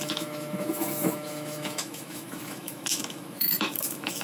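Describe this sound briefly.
Ice cubes being worked out of a silicone ice tray with small crackles and clicks.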